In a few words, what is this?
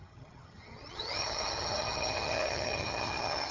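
ducted fan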